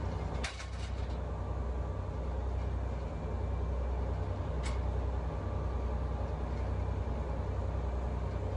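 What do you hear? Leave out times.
Tugboat's diesel engines running with a steady, deep drone.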